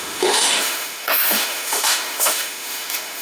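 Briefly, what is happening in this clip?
Metal spoon stirring dry flour in a stainless steel bowl, scraping and clinking against the bowl in several short strokes.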